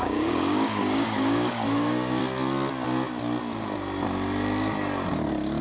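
ATV engine revving, its pitch rising and falling several times as it is worked through deep snow.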